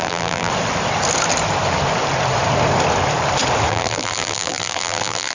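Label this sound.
ram pump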